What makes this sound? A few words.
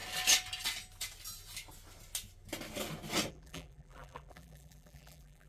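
wood stove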